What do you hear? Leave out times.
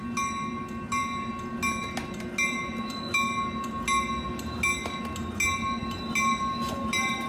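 Coaster commuter train rolling into a station. Its rumble builds as a warning bell rings steadily, growing louder as the train pulls alongside.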